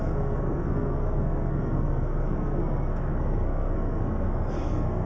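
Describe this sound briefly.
A DAF CF tractor unit's diesel engine idling steadily, heard from inside the cab while the lorry stands in traffic.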